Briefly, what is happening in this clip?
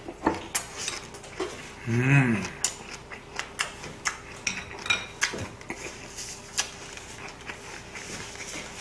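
Close-miked eating sounds: chewing on grilled pork belly and raw onion, with many sharp clicks of chopsticks against bowls and plates.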